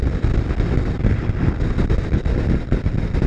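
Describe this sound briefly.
WMoto Longjia XDV 250i running at highway speed, its engine mixed with heavy wind rush on the microphone.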